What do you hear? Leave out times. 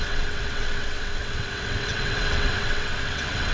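Beechcraft Premier 1A's twin Williams FJ44 turbofans running at taxi power, heard inside the cockpit: a steady low rumble with a constant whine on top.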